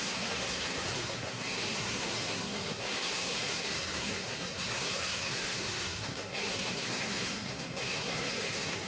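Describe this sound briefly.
Double-stack intermodal well cars of a freight train rolling past at close range: loud, steady noise of steel wheels on the rails.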